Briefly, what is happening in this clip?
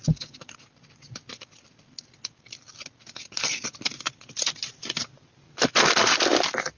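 Plastic packaging being handled: bubble wrap and a plastic mailer bag crinkling, rustling and tearing under the hands.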